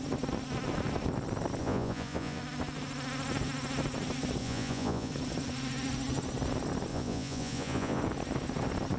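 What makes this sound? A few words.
drone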